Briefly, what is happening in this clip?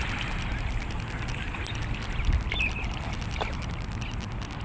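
Calm sea water lapping gently at shoreline rocks, with a low wind rumble on the microphone.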